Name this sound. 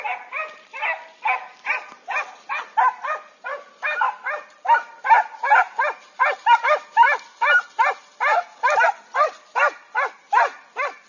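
dog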